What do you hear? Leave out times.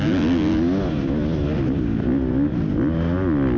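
GasGas MC 250 motocross bike engine revving hard, its pitch rising and falling again and again as the bike is ridden around a dirt track.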